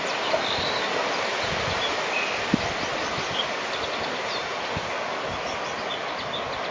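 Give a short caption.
Outdoor ambience: a steady rustle of wind through grass and trees, with scattered short, high bird chirps.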